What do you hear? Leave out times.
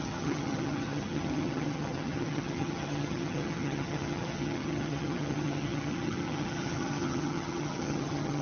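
SANY SY135C tracked excavator's diesel engine and hydraulics running steadily under load as it digs and swings, a constant drone with a few steady tones and little change in level.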